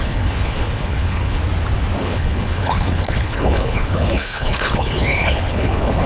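Small perch on a spinner splashing at the water's surface, with one short, louder splash about four and a half seconds in as it is lifted out of the water. A bird chirps faintly.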